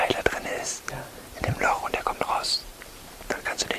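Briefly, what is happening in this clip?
Two men whispering to each other in short hushed exchanges.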